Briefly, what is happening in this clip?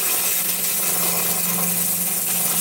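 Steady hum and hiss of a kitchen, with about eight scattered knocks and clinks of cookware at the gas stove.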